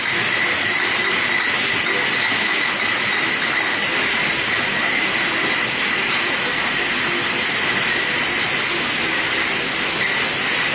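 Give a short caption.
Brewery bottling-line machinery running: a conveyor carrying full glass bottles and a crate packer loading them into crates. It makes a steady, even hiss with one constant high tone through it.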